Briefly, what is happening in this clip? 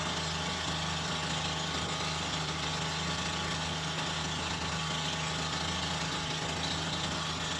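Engine of a motorized outrigger boat (bangka) running steadily under way.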